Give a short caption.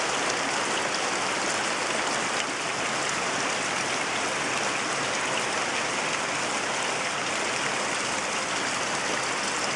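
Monsoon rain falling steadily, an even, unbroken rush with no pauses or separate events.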